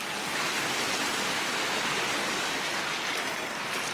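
Small sea waves breaking and washing in at the water's edge: a steady rushing wash.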